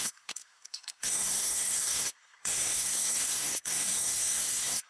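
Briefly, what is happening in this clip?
Small benchtop metal lathe running with a steady, hissing whir while facing a brass workpiece; the sound cuts off abruptly several times and resumes.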